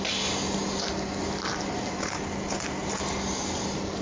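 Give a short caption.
Knife cutting and hide being peeled away from the meat of a hanging deer carcass during skinning: faint, irregular crackles and snicks.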